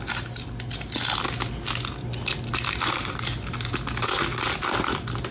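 Foil trading-card pack wrapper crinkling and tearing as it is pulled open by hand. Crackling comes in several louder bursts, the loudest a little past three and a half and four and a half seconds in.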